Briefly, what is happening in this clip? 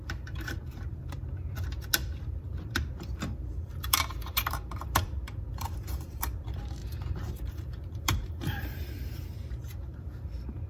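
Irregular small plastic clicks and rattles of bulb sockets and wire connectors being handled and plugged into the back of a 1976 Corvette instrument cluster, over a steady low hum.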